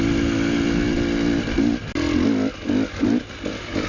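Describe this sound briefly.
KTM 300 EXC TPI two-stroke enduro motorcycle being ridden, its engine pitch rising and falling with the throttle.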